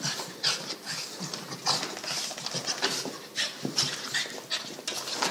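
A dog panting in short, irregular breaths, with a louder sound near the end.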